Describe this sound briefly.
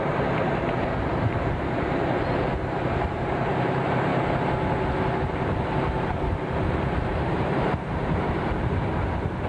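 Narrow gauge diesel locomotive running with its train: a steady din of engine and wheels on rail, the engine note slowly rising.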